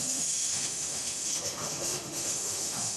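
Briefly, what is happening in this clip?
Automatic indwelling-needle assembly machine running: a steady hiss of air from its pneumatic cylinders.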